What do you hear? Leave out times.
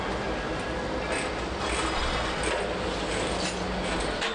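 Steel tie-down chains and binders being handled on a trailer: metallic clinking.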